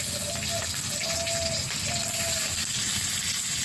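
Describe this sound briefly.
Sliced onions dropped into hot oil in a wok, sizzling.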